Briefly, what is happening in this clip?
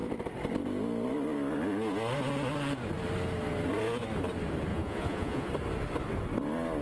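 2001 Honda CR250's 250 cc single-cylinder two-stroke engine, fitted with a 10 oz flywheel weight, revving up and down again and again as the bike is ridden hard along a trail, heard from a helmet-mounted camera.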